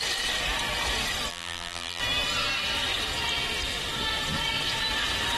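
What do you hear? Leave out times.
Water trickling steadily into the slotted overflow gutter at the pool's edge, with faint talk in the background.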